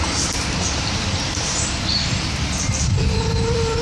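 A domestic hen gives a soft, drawn-out call lasting about a second near the end, over a steady outdoor background.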